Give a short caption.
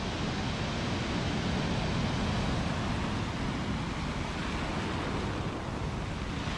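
Storm surf on the Black Sea breaking and washing up a pebble beach.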